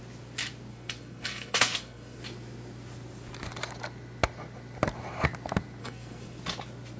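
Handling noise from a handheld camera being picked up and moved: irregular sharp clicks and knocks, over a steady low hum.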